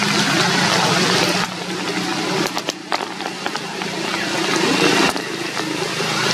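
Steady rain hiss with a few sharp drip-like clicks, over a low steady hum.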